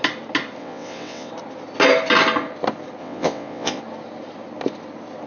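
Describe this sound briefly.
Metal bundt pan knocking and clattering against a serving plate as a hot cake is turned out of it: a string of separate knocks.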